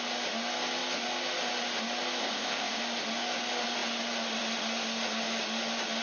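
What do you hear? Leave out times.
A steady electric motor whirring, with a constant hum over a loud hiss, its pitch wavering slightly now and then.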